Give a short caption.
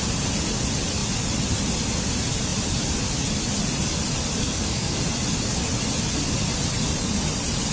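Rushing water of a rocky mountain stream cascading over small falls: a steady, even hiss.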